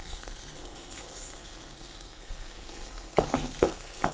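Thick cornflour halwa sizzling faintly as it cooks in ghee in a pan. About three seconds in, a spatula starts stirring in the added red food colour, with several sharp knocks and scrapes against the pan.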